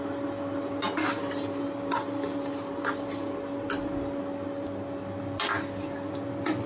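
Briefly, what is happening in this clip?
Metal ladle stirring dal in a stainless steel pot, clinking against the pot about a dozen times at uneven intervals, over a steady hum.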